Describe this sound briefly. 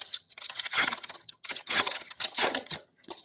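Foil wrapper of a 2020 Bowman baseball card pack crinkling as it is torn open and pulled off the cards, in several short spells with brief gaps between them.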